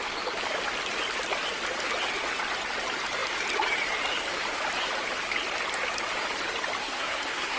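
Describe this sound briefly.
Small rocky stream babbling steadily over stones, an even rush of running water.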